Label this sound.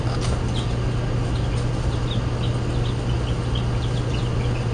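chick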